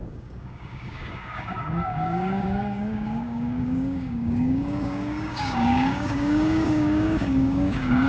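Drift car's engine coming closer and growing louder, its revs rising and falling repeatedly as the car slides sideways through a corner, with tyres squealing and smoking.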